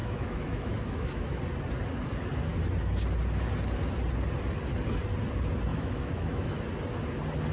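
Outdoor rumble of wind on the microphone and road traffic, steady and low, swelling about two and a half seconds in.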